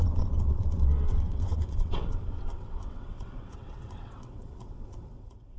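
Dashcam recording of a moving car's engine and road rumble, low and steady, getting gradually quieter over the last few seconds. A few sharp knocks come in the first moment and another about one and a half seconds in, with scattered light clicks throughout.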